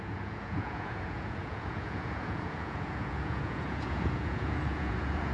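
Steady road traffic and vehicle engine noise, with a low rumble that grows a little stronger near the end. A single short thump sounds about four seconds in.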